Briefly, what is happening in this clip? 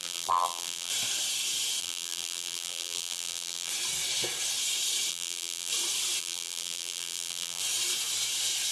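Bathroom sink tap running in a steady hiss while someone splashes water on their face, with a few knocks and splashes.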